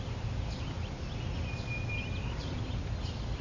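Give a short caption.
Birds chirping over a low, steady outdoor rumble.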